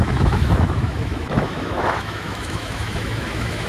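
Wind buffeting the microphone of a moving motorcycle, with the bike's engine running underneath, a little louder in the first second.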